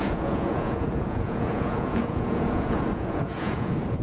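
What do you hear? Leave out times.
Steady low rumble of an N700-series Shinkansen train standing at a station platform.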